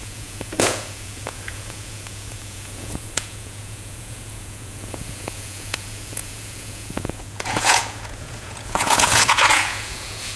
Match smoking
Striking a match, lighting a cigarette and smoking it.